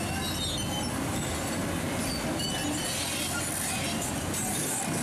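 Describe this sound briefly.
New Holland E385 crawler excavator working under load, its diesel engine running steadily while the steel bucket scrapes and grinds against large boulders, with high metallic squeals now and then. River water rushes over a weir underneath.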